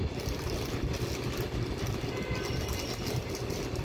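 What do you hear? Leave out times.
Steady low background hum, with light rustling and a few small clicks as plastic net clips are handled and unwrapped.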